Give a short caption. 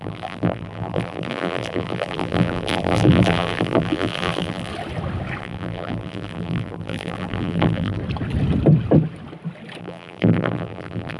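Water slapping and splashing against a small drifting boat's hull, with wind on the microphone and irregular knocks.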